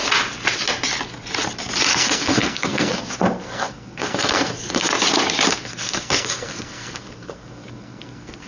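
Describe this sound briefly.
Cardboard box being opened and its printed paper wrapping and inserts handled: irregular bursts of paper rustling, crinkling and tearing.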